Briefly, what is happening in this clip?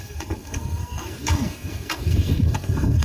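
Sharp knocks of hand tools on wood.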